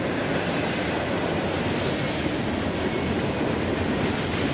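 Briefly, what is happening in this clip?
A long freight train of boxcars, lumber-loaded centerbeam flatcars and tank cars rolling steadily past close by. Its wheels give a continuous loud rumble and clatter over the rails, with scattered sharp clicks.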